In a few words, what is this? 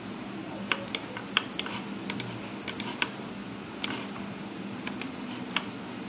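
mouse and keyboard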